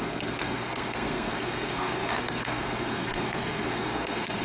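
Menu buttons on an FrSky Taranis X9D Plus radio transmitter clicking as they are pressed, paging through its screens: about ten short, irregular clicks over a steady hiss, the loudest about two and a half seconds in.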